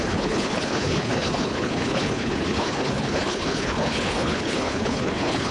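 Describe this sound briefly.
Freight train's boxcars rolling past close by: a loud, steady rumble and clatter of steel wheels on the rails.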